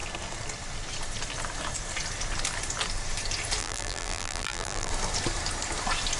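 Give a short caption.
Hot water pouring from a small aluminium camping kettle into paper cups, a steady trickling fill with a few small clicks and knocks.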